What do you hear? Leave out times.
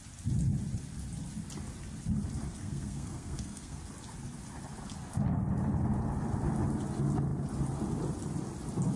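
Thunder rumbling over steady rain.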